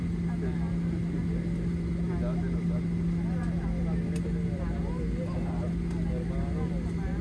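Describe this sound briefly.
Boeing 737-800 cabin noise: the CFM56 engines give a steady hum with a constant low tone, and indistinct voices of people talk in the cabin over it.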